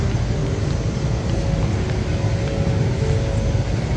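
Steady ambience of a large airport departure hall: an even low rumble of air handling and distant activity, with a few faint held tones in the middle range.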